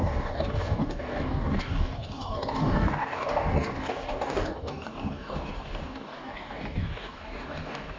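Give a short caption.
Mountain bike riding on a dirt trail, heard from a body-mounted action camera: wind rush and buffeting on the microphone, with many small knocks and rattles from the bike over the rough ground.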